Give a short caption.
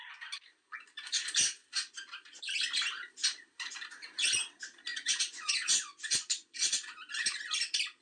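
Budgerigars chattering and warbling almost without a break: a dense run of quick chirps, clicks and squawks. It is the kind of breeding chatter played to prompt budgies to mate.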